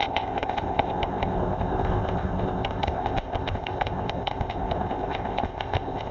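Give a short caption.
Steady wind and rolling noise from a bicycle ride picked up by a GoPro action camera's microphone, with many small clicks and rattles throughout.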